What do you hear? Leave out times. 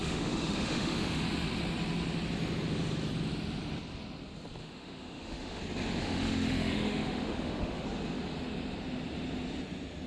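Diesel trucks and a coach bus driving past on a highway, their engines and tyres swelling as each one passes and fading between them.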